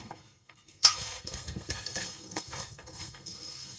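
Seasoned carrot pieces being put by hand into a metal roasting tin: a sharp knock about a second in, then softer handling noises.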